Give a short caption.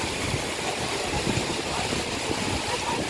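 Floodwater rushing over a submerged low river bridge: a steady rush with a low, uneven rumble.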